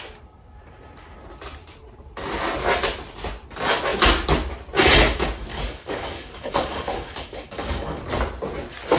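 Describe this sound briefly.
Vinyl wrap film being handled, stretched and pressed onto a car body by hand.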